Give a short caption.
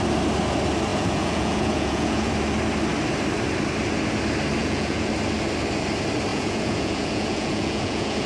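Mobile crushing and screening line (jaw crusher, cone crusher and horizontal screener) running: a steady mechanical din with a low, even hum.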